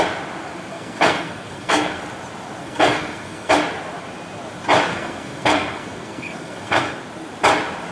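Narrow-gauge train's wheels clacking over rail joints as it rolls slowly, in evenly spaced pairs of sharp knocks about every two seconds.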